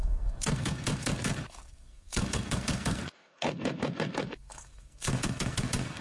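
An 1851 Navy-pattern single-action .36-caliber revolver, tuned as a race gun, being fanned: four quick strings of shots, each string several shots a fraction of a second apart.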